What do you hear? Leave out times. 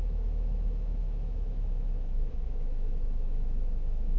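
A Ford car's engine running at idle as the car creeps in reverse, heard from inside the cabin as a steady low rumble.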